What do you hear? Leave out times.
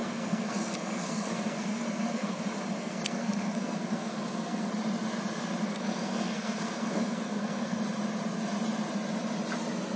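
JCB 3DX backhoe loader's diesel engine running steadily in normal mode as the backhoe digs soil and loads it into a tractor trolley, an even low hum throughout.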